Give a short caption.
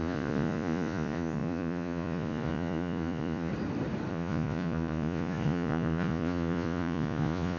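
Interior of an R160 subway car pulling out of a station and picking up speed: a steady rumble of wheels on rail, with a few sharp clicks. An R68 subway train runs close alongside on the next track.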